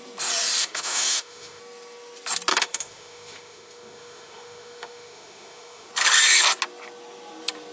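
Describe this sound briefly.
Cordless drill with a hole saw cutting into a wooden door for a lockset.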